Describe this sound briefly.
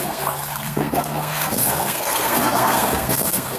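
Pool water splashing and sloshing as a person swims through choppy, wave-churned water in an above-ground frame pool, with irregular splashes.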